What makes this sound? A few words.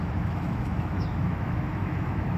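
bird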